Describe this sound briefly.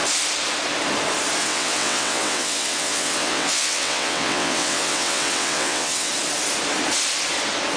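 Packing machinery on a 6-litre PET bottle filling line running steadily.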